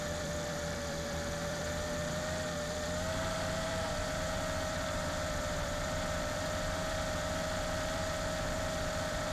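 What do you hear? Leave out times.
Latrax Alias quadcopter's motors and propellers, heard close up through its onboard camera: a loud, steady high whine in flight.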